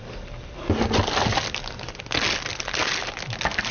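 Clear plastic bag of kit parts crinkling and crackling as it is picked up and set down, with the plastic parts inside knocking lightly.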